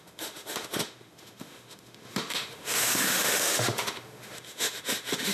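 A cardboard shipping box being opened with a small knife: clicks and scrapes as the blade works the packing tape, then a loud ripping stretch about two and a half seconds in as the tape is slit and the flaps pulled open. Rustling and clicks of the flaps and the wood-shaving packing follow near the end.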